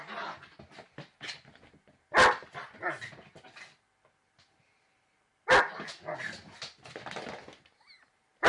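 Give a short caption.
A dog barking in play.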